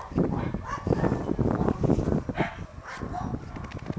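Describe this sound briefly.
Dogs barking on and off, with close rustling and knocking from handling.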